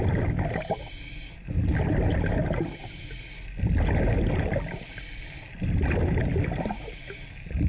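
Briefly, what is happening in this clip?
Underwater scuba breathing through a regulator.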